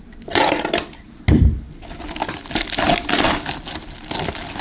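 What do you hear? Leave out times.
Plastic shrink-wrap crinkling and tearing as it is stripped off metal trading-card tins by gloved hands, in repeated stretches, with a few dull knocks as the tins are handled and set down.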